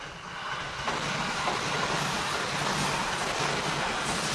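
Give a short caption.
JR West 221-series electric train approaching and passing close by a level crossing.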